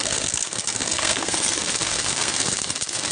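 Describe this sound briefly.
Airsoft electric rifles firing in rapid, irregular bursts, a dense clatter of shots and BB hits on wooden barriers.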